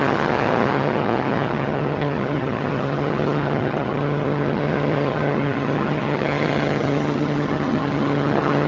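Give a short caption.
Steady motorbike and car traffic heard from a moving motorbike in city traffic: engines and road noise.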